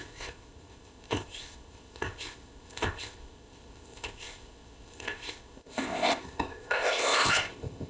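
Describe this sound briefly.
Kitchen knife chopping on a cutting board.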